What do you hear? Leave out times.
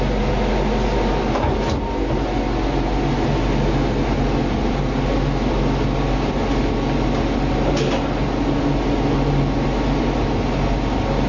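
Steady mechanical hum and whir of the Gateway Arch tram capsule at rest at the bottom station, with a few faint clicks.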